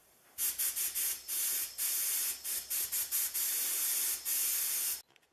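Sandblaster nozzle spraying abrasive at low pressure onto a nickel-plated part, a loud hiss in a run of short bursts with brief gaps. It starts about half a second in and cuts off near the end.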